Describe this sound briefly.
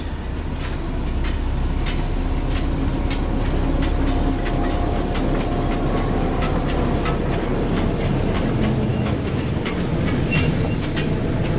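British Rail Class 08 diesel shunter running with wagons, the engine rumbling and the wheels clicking over rail joints.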